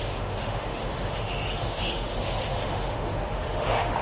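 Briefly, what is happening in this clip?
Birds chirping and calling over the low, steady rumble of two distant diesel-electric locomotives running light toward the listener.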